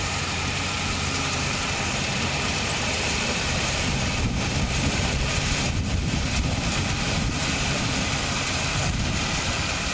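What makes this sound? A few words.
combine harvester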